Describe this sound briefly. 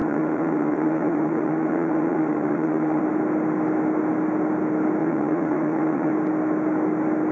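Steady cabin noise inside an Airbus A330 airliner in flight: the constant rush of engines and airflow, with a steady hum running through it.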